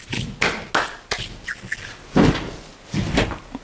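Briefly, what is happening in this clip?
Irregular knocks, thunks and clatter of someone moving about a workshop and handling things out of view.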